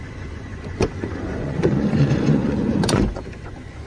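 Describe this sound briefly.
The minivan's sliding side door: a click of the latch.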